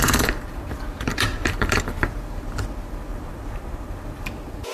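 Hands handling a smartphone logic board. A short rattling clatter as the board is taken off a round plastic board holder, then a few light clicks and taps as it is set down on a work mat, over a low steady hum that cuts off abruptly near the end.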